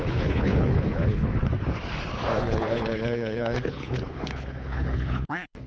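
Wind noise and a steady low rumble on a motorcycle rider's helmet-camera microphone as he crashes and tumbles onto the pavement. A voice is heard briefly about two and a half seconds in. The sound cuts out for a moment near the end.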